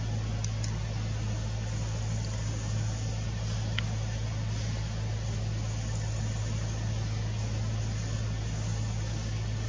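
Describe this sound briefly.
A steady low mechanical hum, unchanging throughout, with a few faint sharp clicks and a thin high hiss that comes and goes.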